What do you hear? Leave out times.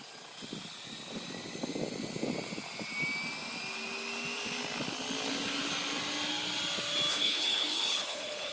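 Thunder Tiger Raptor E720 electric RC helicopter spooling up.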